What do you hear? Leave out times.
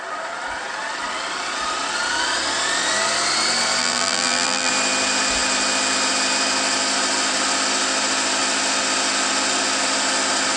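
Philips VR550 VHS deck, top cover off, fast-winding a TDK E300 cassette.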